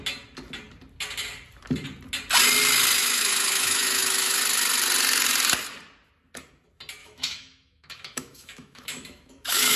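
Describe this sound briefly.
Electric pipe-press tool pressing two copper press fittings, one after the other.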